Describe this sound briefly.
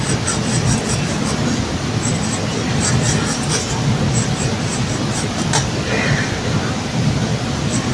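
Pencil drawing on paper: faint, steady scratching of sketch strokes with small ticks as the lead touches down and lifts.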